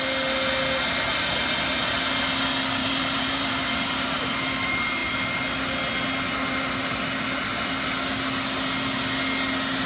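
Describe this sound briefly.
MultiCam A-Series CNC router's 3 hp Colombo spindle running at speed while its 3/16-inch router bit cuts 1/2-inch MDF: a steady whine over a rushing noise. Several times its tones drop out and come back as the cut goes on.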